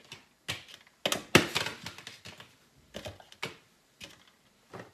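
Carrot chunks knocking into the hard plastic bowl of a food processor as it is loaded by hand: a series of separate knocks and taps, the loudest about a second in.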